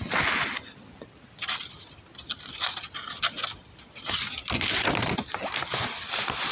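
Paper pages of a picture book rustling and crinkling as they are handled and turned, in several irregular bursts, the loudest crackling about four to five seconds in.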